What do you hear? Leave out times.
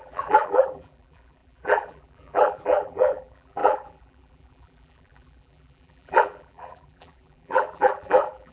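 Dogs barking in short runs of two to four barks with pauses between.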